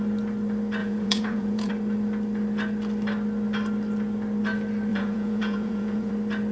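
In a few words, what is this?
spoon and can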